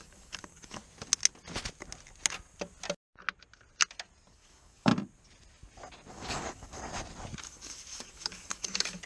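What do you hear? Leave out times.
Hand tools working on car metalwork: irregular metallic clicks, clinks and knocks.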